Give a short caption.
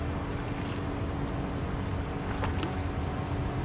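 Steady wind rumble on the microphone under the distant drone of a motorboat.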